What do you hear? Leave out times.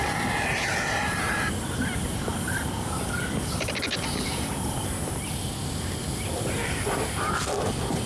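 Vulture calls.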